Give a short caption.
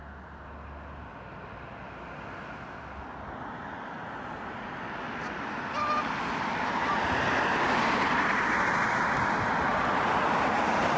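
Road traffic: cars passing one after another, each rising and fading away.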